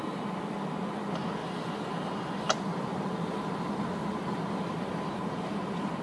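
CSX freight train passing close by, its diesel locomotives and then covered hopper cars making a steady rumble, with one sharp click about two and a half seconds in.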